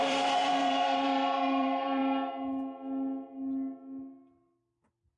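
A single gong strike ringing out and fading over about four and a half seconds, its low tone pulsing slowly as it dies away. It is the lightning-talk gong marking the end of a talk.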